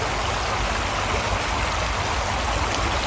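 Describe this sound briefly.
Creek water flowing steadily, an even rushing sound with no change, over a low steady rumble.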